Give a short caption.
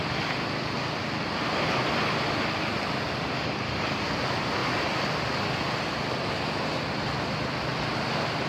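Reservoir water rushing with great force through an open sluice gate into a canal: a steady rush of churning, turbulent water.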